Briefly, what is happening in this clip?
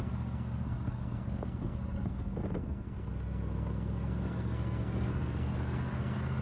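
Box truck's engine running while driving, heard from inside the cab, with its exhaust open where the catalytic converters were cut out.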